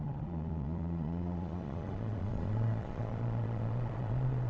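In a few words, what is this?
car engine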